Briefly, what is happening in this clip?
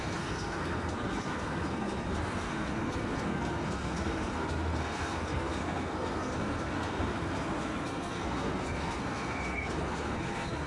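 Freight train of tank cars rolling past.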